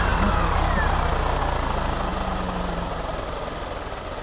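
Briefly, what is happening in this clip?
Electric RC helicopter's brushless motor and rotor blades spooling down, the motor whine falling in pitch and the rotor whoosh steadily fading as the blades slow.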